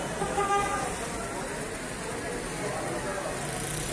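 A car horn gives one short toot about half a second in, over steady crowd chatter and traffic.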